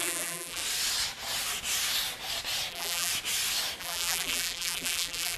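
A sanding block is rubbed by hand back and forth along the edge of an ash board, in quick strokes about three a second. A bandsaw's steady running cuts off under a second in.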